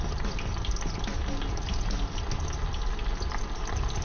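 Water at a rolling boil in a stainless steel saucepan, bubbling and crackling steadily.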